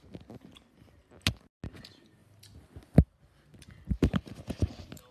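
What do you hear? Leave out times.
Close-up chewing sounds right by the microphone.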